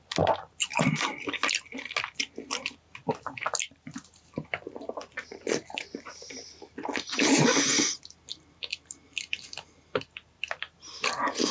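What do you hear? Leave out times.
Close-miked mukbang eating: a person chewing and biting into a meal of honey-glazed chicken drumsticks with olives and rice.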